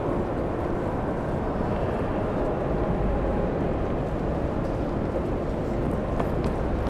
Frankfurt Hauptbahnhof 1 - 200515 Bahnhofshalle nach Öffnung
The lockdown is over since two weeks, the station is still no tas busy as it was, but many more people are crossing the great hall before they enter the platforms. People are buying flowers and talking on the phone without masks...